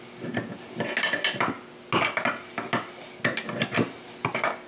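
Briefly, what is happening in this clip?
Steel hand wrenches clicking and clinking in short irregular runs as they turn a case-fitting puller, drawing a Husqvarna 372 chainsaw's crankcase halves together onto the crankshaft bearing until the tool bottoms.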